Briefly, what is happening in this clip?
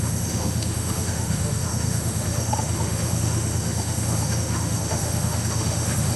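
Boat's outboard motor running steadily with a low hum, with insects chirping in a regular, evenly repeating high-pitched pulse over it.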